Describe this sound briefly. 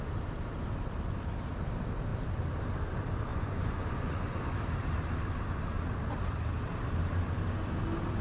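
Road vehicle driving.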